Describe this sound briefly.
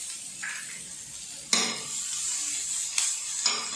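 Sliced onions sizzling in hot oil in a stainless steel pan as they are sautéed and stirred with a silicone spatula. A few sharp knocks and clinks from the pan break in.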